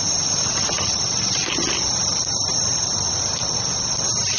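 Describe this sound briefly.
Steady, high-pitched chorus of insects from the surrounding grass and woods.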